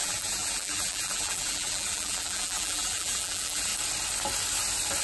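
Vegetables sizzling in a hot nonstick wok as they are stirred with a spatula: a steady frying hiss.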